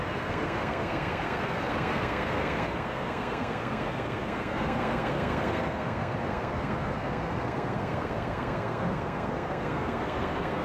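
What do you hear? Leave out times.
Mountain stream rushing over rocks in small cascades.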